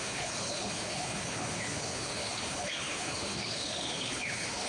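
Wild birds calling: a few short, sharp downward-slurred notes and a longer falling note, over a steady high-pitched insect drone.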